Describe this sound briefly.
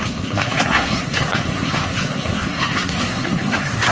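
Bare feet wading through shallow water and wet rice stubble in a flooded paddy: irregular sloshing, splashing steps with rustling straw.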